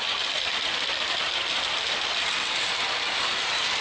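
Pachislot hall din: a steady wash of machine noise with a fast, dense metallic clatter over it.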